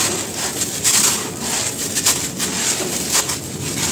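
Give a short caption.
Hands crushing and crumbling dry, dusty molded shapes and raking through loose powder: a dense, continuous crunching with many small sharp cracks.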